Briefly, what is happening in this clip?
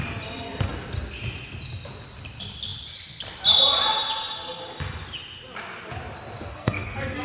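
Sounds of an indoor basketball game: the ball bouncing on the hardwood floor, short sneaker squeaks and players calling out, echoing in the gym.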